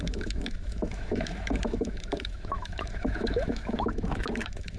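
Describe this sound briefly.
Water splashing and sloshing close to the microphone in many irregular small crackles and pops, over a steady low rumble.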